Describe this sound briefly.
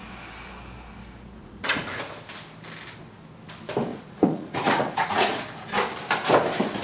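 A low room hum.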